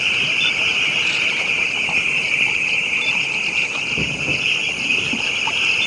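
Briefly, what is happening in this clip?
Dense, steady high-pitched chorus of animal calls, unbroken, with occasional faint short calls standing out above it.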